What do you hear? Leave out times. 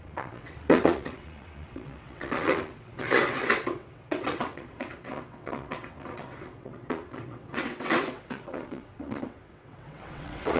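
Dishes and utensils clinking and clattering on a kitchen counter: a string of sharp knocks and clinks at irregular intervals.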